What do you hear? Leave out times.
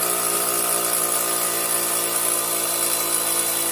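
Fortress 5-gallon, 1.6 HP portable air compressor motor and pump running steadily as it fills the tank. Its pitch sinks slightly as the tank pressure climbs toward the 225 psi cut-off of its newly replaced pressure switch.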